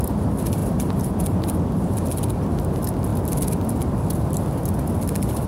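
A tit bathing in water in a tin can, its fluttering wings making a quick, irregular patter of small splashes, over a steady low background rumble.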